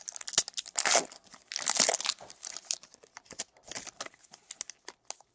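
Trading cards being handled and flipped through: a run of light clicks and papery rustles as card stock slides over card stock, with louder swishes about a half, one and a half and three and a half seconds in.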